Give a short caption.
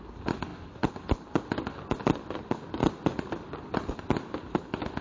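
Fireworks going off.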